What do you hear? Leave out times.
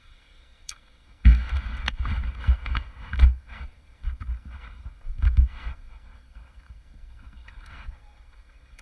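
Rumbling handling noise on a body-worn camera as a climber crosses a high rope course, with light metallic clinks of safety carabiners on the steel belay cable.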